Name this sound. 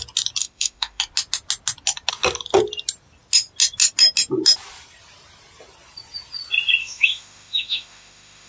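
whisk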